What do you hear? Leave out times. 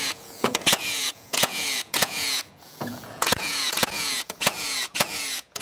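HiKOKI cordless framing nailer driving nails into roof-truss timber. It fires a quick series of sharp shots, with a whirring motor sound between them.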